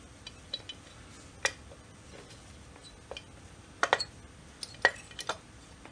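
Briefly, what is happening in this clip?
Small metal chainsaw engine parts and hand tools clicking, tapping and clinking during bench assembly. Scattered single knocks.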